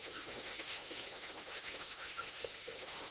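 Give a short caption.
Insects chirping.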